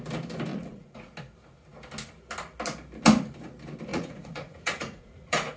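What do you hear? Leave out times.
Hand screwdriver turning out the screws of a microwave oven's lamp bracket: irregular small metal clicks and ticks.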